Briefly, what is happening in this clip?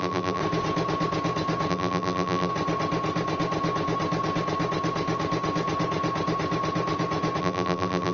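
CNY E900 portable computerized embroidery machine stitching a test design at speed: a fast, even needle clatter over a steady high whine, running smoothly without a break.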